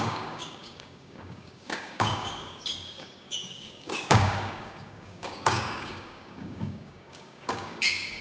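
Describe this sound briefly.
A squash rally.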